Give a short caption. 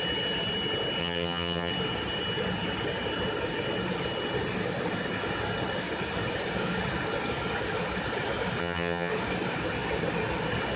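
Boeing 777-200ER's twin turbofan engines running at taxi idle as the airliner rolls in to park.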